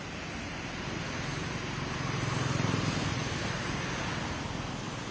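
Steady rushing noise of rain and traffic on a wet road, swelling about halfway through as a vehicle goes by.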